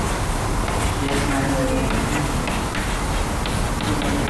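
Chalk writing on a blackboard: faint, irregular sharp taps and clicks as the chalk strikes and moves across the board, about three a second.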